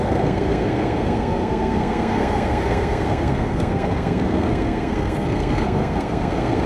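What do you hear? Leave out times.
Go-kart engine heard from on board the kart at racing speed, running continuously with its pitch rising and falling as the driver goes on and off the throttle through corners and straights.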